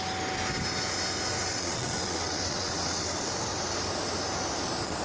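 Steady whine and rush of a parked Boeing 717's running jet auxiliary power unit (APU), with one constant mid-pitched tone over a low hum.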